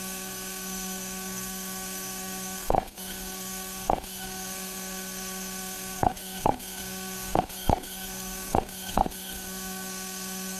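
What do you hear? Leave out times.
Sharp single clicks as menus are navigated.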